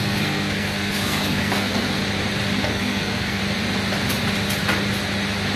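Steady mechanical room hum with a constant low tone, like an air conditioner or fan running, and a few faint soft taps as a person moves on an exercise mat.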